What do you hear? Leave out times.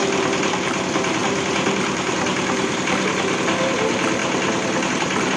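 Small air-cooled petrol engine idling steadily, with a fast, even firing beat.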